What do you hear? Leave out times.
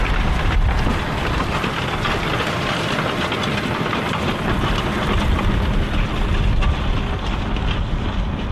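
John Deere 6215R tractor's six-cylinder diesel engine working steadily under heavy load while pulling a mounted reversible plough through the soil.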